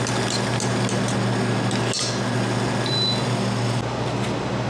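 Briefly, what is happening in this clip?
Electric mixer motor running steadily.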